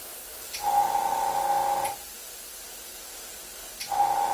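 Iwata makeup airbrush spraying in two bursts of about a second each, each starting with a click as the trigger opens, the air jet carrying a steady tone over a hiss. A faint steady hiss runs between the bursts.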